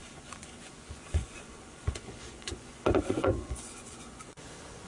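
Wooden lumber pieces being handled: a few scattered knocks, then a quick, loud clatter of several knocks about three seconds in as the pieces of wood bump against each other and the table.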